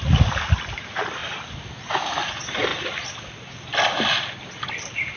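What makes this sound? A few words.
insects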